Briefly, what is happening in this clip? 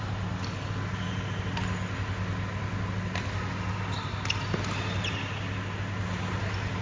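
Badminton doubles rally.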